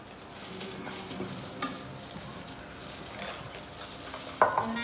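Thin plastic bag rustling and crinkling as a young macaque paws and picks at it in a bowl. A voice starts abruptly near the end.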